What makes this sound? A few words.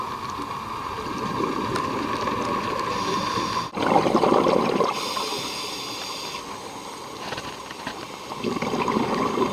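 scuba regulator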